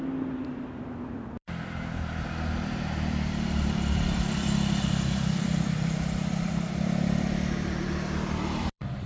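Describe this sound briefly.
Motorcycle engines passing by, their pitch rising and falling as they accelerate and shift gears.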